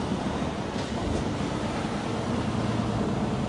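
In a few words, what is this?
truck engine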